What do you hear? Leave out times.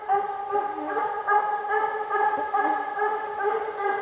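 Russian hounds baying on a hare's trail.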